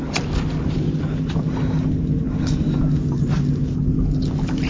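A boat motor's steady low hum, with water and wind noise, and one sharp click shortly after the start.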